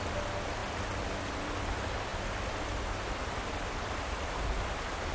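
Rushing white water of a mountain stream tumbling over rocks down a gorge: a steady, even rush.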